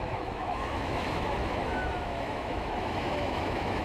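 Surf breaking on a beach, with the distant chatter of a crowd and wind rumbling on the microphone.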